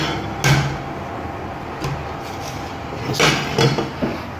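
Solid fibreglass surfboard keel fins knocking as they are handled: one sharp hard clack a bit under a second in, then two more close together a little after three seconds.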